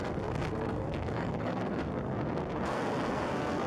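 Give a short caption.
Motorcycles riding at highway speed, recorded from a moving bike: a steady rush of wind on the microphone over the running engines and exhaust.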